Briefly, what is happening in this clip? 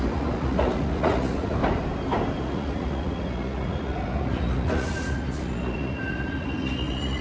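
New York City subway train running on the track with a steady rumble.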